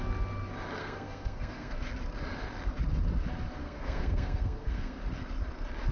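Wind buffeting the microphone, a low rumble that rises and falls in gusts.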